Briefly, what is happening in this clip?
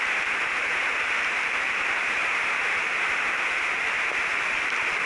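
Steady rush of a waterfall pouring into a river pool, with the river running fast after rain.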